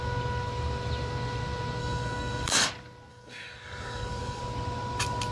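A single sharp shot from a 5.5 mm Xisico XS28M air rifle, about two and a half seconds in, over a steady background hum.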